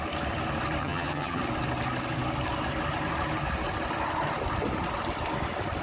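Boat engine idling: a steady low rumble, with a single knock about a second in.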